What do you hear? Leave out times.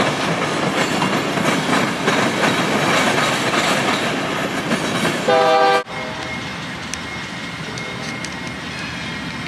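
A freight train rolling past with its wheels and cars clattering, ending in a brief horn toot.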